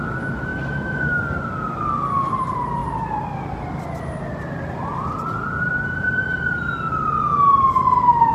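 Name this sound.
siren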